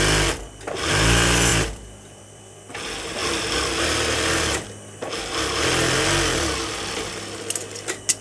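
Electric sewing machine stitching a seam through fabric in four short runs, starting and stopping, its whine rising and falling as it speeds up and slows. A few sharp clicks near the end.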